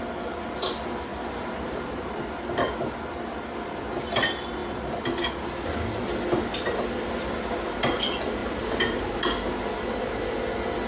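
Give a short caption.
Cutlery clinking against a plate now and then as someone eats, several separate sharp clinks over a steady low hum.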